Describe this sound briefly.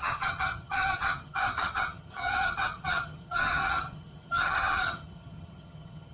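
Male green junglefowl calling: a fast run of short clucking notes.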